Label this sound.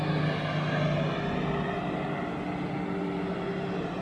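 outboard motor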